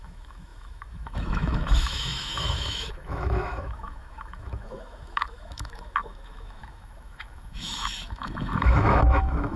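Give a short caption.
Scuba diver breathing through a regulator underwater: bursts of exhaled bubbles.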